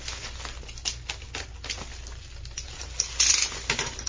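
Irregular sharp clicks from a snap-off utility knife working through bubble wrap, with a short crinkle of the plastic wrap about three and a half seconds in.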